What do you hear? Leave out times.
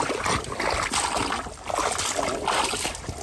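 Shallow muddy water sloshing and splashing in irregular surges as a person wades and drags a plastic crate of fish through it.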